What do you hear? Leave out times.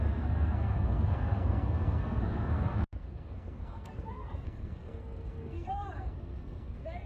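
Busy city street ambience: steady traffic noise with a heavy low rumble.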